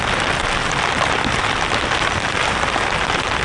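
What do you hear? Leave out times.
Steady rain pattering on a tarp, with many single drops ticking through the hiss.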